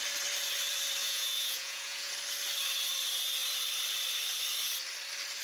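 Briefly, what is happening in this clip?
Hand angle grinder cutting a steel pipe with a cut-off disc.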